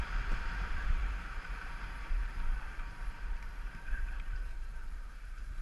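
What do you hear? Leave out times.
Wind rushing over a helmet-mounted GoPro and skis sliding fast on groomed snow during a downhill run.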